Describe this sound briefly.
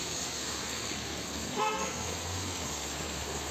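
Heavy rain and a car driving through a flooded street: a steady hiss of rain and churning water.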